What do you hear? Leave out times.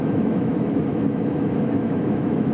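Steady cabin noise of an Airbus A319-112 on approach, heard from a seat beside the wing: its CFM56 turbofan engines and the rushing airflow make a dense, even hum.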